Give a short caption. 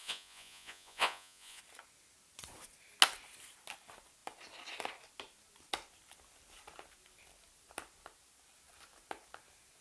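Plastic toy gun being assembled by hand: irregular clicks, knocks and rattles as the parts are handled and fitted together.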